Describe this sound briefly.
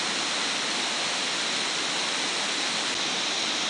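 Water pouring over a river weir.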